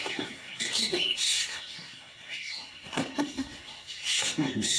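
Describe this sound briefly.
Cockatiels calling in the aviary: short, high chirping whistles that sweep up and down, coming in a few separate bouts, with a couple of sharp clicks from the cage or nest box being handled.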